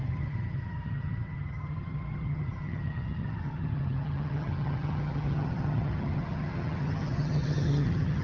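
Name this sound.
fire engine siren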